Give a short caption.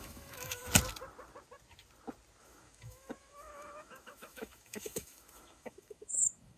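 Domestic chickens clucking, with short pitched hen calls and scattered light ticks.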